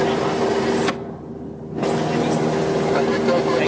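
Light propeller aircraft's piston engine and propeller droning steadily, heard from the cockpit. About a second in, the sound dulls and drops for just under a second, then comes back.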